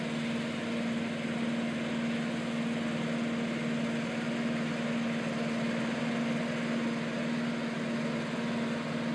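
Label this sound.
tractor engine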